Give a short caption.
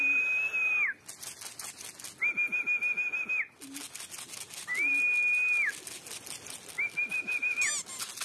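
Repeated long whistle calls used to call racing pigeons back into the loft.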